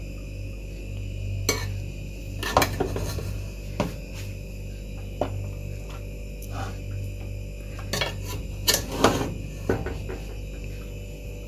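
Metal spoon clinking and scraping against a plate as rice is served and spread out: a scattered, irregular series of short clinks and scrapes, the sharpest about eight and a half to nine and a half seconds in.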